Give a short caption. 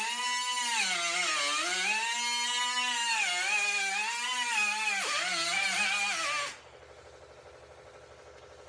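Pneumatic cut-off wheel cutting the sheet-steel lip off a welded-in quarter-panel patch, its whine wavering in pitch as it cuts.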